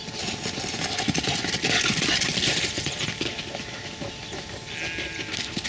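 Quick thudding footfalls of dogs running, off-camera, building to a dense flurry of thuds one and a half to two and a half seconds in, then thinning out.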